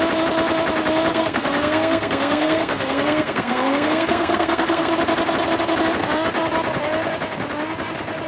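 A car engine revving hard and held high, with a rapid crackle of exhaust pops throughout. The revs dip and climb back several times between about one and a half and three and a half seconds in, hold steady, then drop and fade near the end.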